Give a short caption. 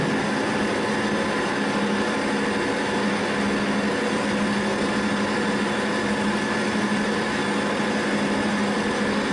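CNC roll turning lathe running while its tool cuts grooves into a metal roll: a steady machine noise with a low hum and a steady high whine.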